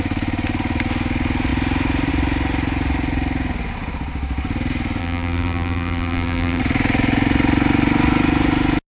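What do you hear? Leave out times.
Honda XR650 supermoto's single-cylinder four-stroke engine running under way, its note rising and falling with the throttle.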